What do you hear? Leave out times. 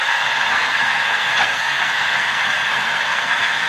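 Truck engine idling steadily, heard from underneath the truck.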